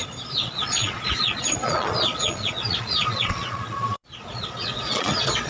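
Small birds chirping steadily, a quick run of short falling chirps several times a second. The sound cuts out for an instant about three and a half seconds in, and a couple of louder rustling noises follow near the end.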